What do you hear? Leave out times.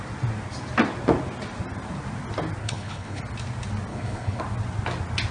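Irregular clicks and light knocks of cables, clamps and fittings being handled in a car's open engine bay.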